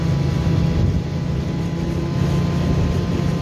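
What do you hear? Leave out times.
Snowmobile engine running at a steady cruising speed, a loud continuous drone whose pitch wavers slightly up and down.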